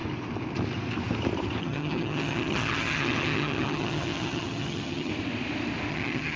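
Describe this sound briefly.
Vehicles driving through the shallow floodwater of a road ford, tyres swishing and throwing up spray in a steady rushing noise.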